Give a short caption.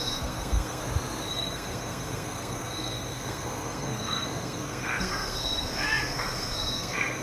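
Crickets at night: a steady high trill.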